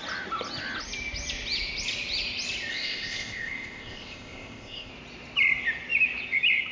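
Birds singing: a quick series of repeated arched notes, then a louder cluster of chirps near the end, over a faint steady background hiss.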